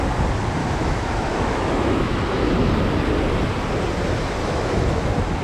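Steady rush of the Iguazu waterfalls and the white-water rapids below them.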